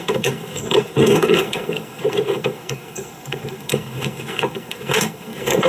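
Irregular clicks, taps and rattles of a screwdriver and needle-nose pliers working on the plastic housing of a DVD player's disc reader as it is taken apart. The loudest clatters come about a second in and again near five seconds.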